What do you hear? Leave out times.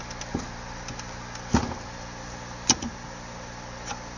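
Sharp metallic clicks and knocks of transmission parts and tools being handled during gearbox assembly.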